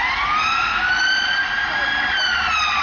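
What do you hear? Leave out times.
Police car sirens wailing.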